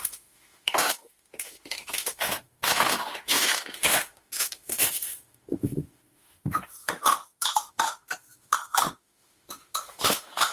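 Kitchen clatter: dishes and utensils being handled and set down on a counter, a string of irregular clacks, knocks and clinks.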